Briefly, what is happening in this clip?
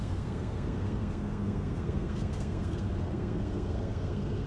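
Twin-turbo LS V8 race car heard from inside the cockpit: running steadily.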